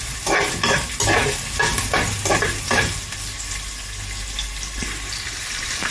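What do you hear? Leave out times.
Sliced onions and garlic sizzling in hot corn and olive oil in a nonstick pot, while a metal spoon stirs and clicks against the pot.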